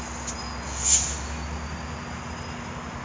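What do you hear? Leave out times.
AMT commuter train passing at speed: bilevel coaches rolling by.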